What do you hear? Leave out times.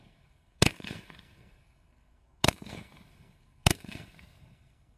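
A Brothers Pyrotechnics Angel Dust battery of mines firing.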